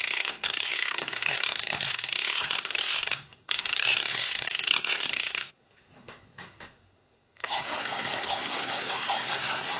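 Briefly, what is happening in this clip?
Battery-powered Thomas toy engine's small electric motor and plastic gears whirring with a fast, even clicking as it runs on plastic track.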